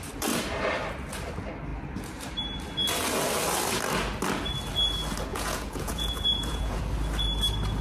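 Workshop handling noise around foil-faced insulation boards: short crackling rustles of foil, with one longer loud hiss about two and a half seconds in, over a steady low hum. A short high beep repeats about once a second from about two and a half seconds in.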